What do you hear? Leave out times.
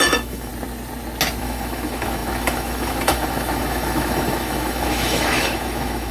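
Metal spoon clinking against a ceramic plate and a stainless skillet while food is served.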